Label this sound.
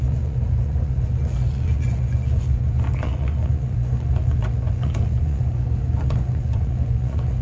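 metal bracket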